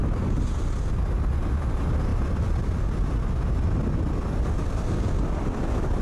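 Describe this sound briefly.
Wind and road rush from an electric hub-motor e-bike riding at high speed, around 44 mph.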